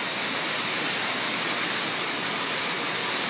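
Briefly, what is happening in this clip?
Steady loud din of candy-line machinery: plastic modular conveyor belts and packing equipment running, with many small clicks and rattles throughout.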